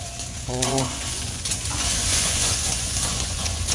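Whole fish grilling on a wire grate over charcoal, sizzling with a steady hiss.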